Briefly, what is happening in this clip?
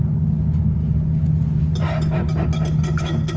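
A wire whisk clinks and scrapes against a glass measuring jug as a liquid mixture is whisked.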